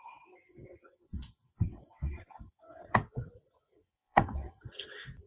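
Irregular computer mouse clicks and soft knocks on a desk close to the microphone, several short sharp strokes, while a screen recording is being set up.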